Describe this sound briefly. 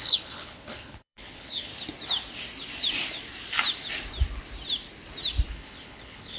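Chickens peeping.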